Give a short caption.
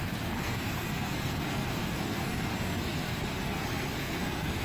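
Loud, steady rush of muddy floodwater pouring over the rocks of a swollen waterfall after heavy rain.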